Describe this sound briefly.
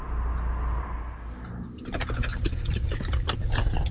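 Eurasian jay fledglings scrabbling and flapping their wings in a nest of twigs.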